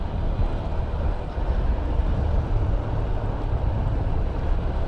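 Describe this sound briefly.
Motorcycle on the move, heard from the rider's own bike: steady engine and wind rush on the microphone.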